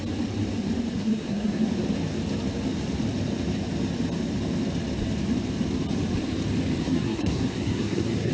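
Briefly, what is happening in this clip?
Cave stream rushing over rocks: a steady, low rush that grows louder as a small cascade pouring between boulders is approached.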